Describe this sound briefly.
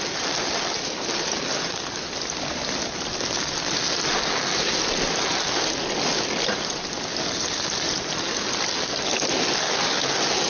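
Rain falling.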